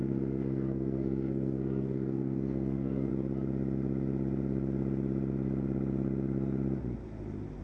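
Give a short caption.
The UC3 Nautilus submarine's engine running steadily at one even pitch while under way.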